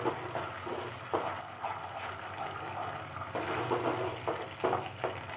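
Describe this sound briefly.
Tomato sauce sizzling in a non-stick frying pan as a spatula stirs and scrapes it, with frequent clicks and taps of the spatula against the pan.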